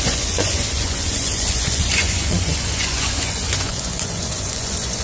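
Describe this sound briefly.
Rack of ribs sizzling as it sears on a hot grill: a steady hiss with a few sharp pops scattered through it.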